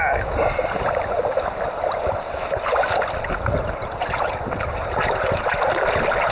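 Creek water rushing steadily, with irregular splashing and sloshing as a bucket of water and trout is lowered into the stream and tipped out, releasing the fish.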